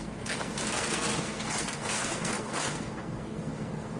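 A plastic bag crinkling and rustling in a series of crackly bursts as it is handled, dying away near the end, over a steady low hum.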